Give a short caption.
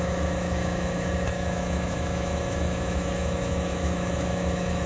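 Refrigeration machinery running with a steady, unchanging hum.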